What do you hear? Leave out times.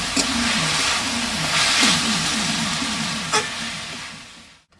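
Metal spatula stirring and scraping drumstick flowers and green peas around a metal karai over a wood fire.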